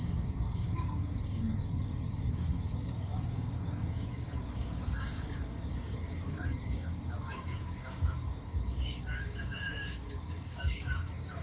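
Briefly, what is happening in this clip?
Night-time insect chorus: a continuous high-pitched, finely pulsing trill at two pitches, over a low background rumble.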